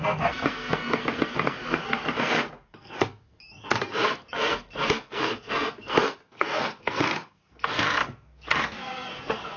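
Hand frame saw with a thin blade cutting a wooden slat in quick, even rasping strokes. About two and a half seconds in, these give way to a run of about a dozen separate, louder strokes with short gaps, then fainter scraping near the end.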